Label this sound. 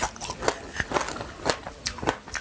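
chewing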